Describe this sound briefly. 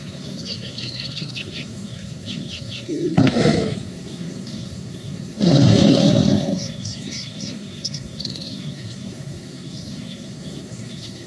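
Tiger roaring and growling.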